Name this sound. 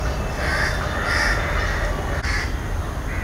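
crow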